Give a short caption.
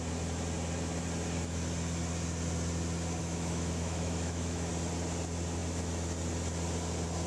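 A small propeller plane's engine and propeller droning steadily in flight, heard from inside the cockpit: a constant deep hum under an even rush of air noise.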